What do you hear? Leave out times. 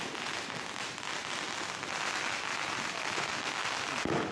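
Consumer fireworks going off: a ground fountain's steady hissing, crackling spray, with sharp bangs and pops throughout.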